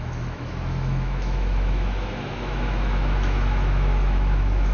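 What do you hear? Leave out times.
Milking-parlour machinery running.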